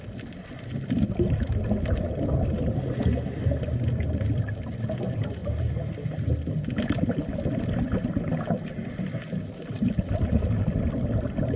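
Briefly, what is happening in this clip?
Underwater sound of a scuba diver breathing through a regulator: a low rush of exhaled bubbles that swells and fades with each breath, muffled through the camera's underwater housing.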